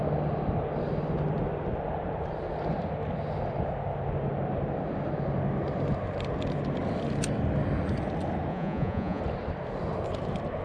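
Steady low outdoor rumble with a faint low hum, and a few light clicks around the middle as the baitcasting reel is worked.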